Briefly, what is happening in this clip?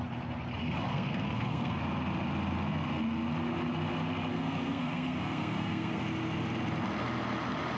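Two drag cars' engines, one of them a turbocharged 1971 Pontiac, running steadily at the starting line.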